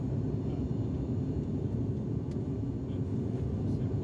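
Steady low drone of an airliner's engines and airflow heard inside the passenger cabin, as the plane climbs at about 374 km/h. A few faint clicks sound over it.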